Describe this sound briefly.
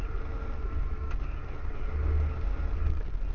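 Steady low drone of a John Deere 9460 RT tractor running under load, heard inside its closed cab.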